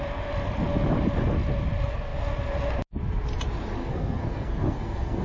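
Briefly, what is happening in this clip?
Wind buffeting the microphone over the rolling noise of a 29er mountain bike riding on a paved cycle path.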